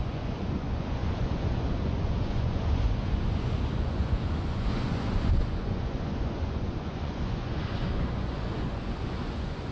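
Sea surf washing in steadily, with wind rumbling on the microphone.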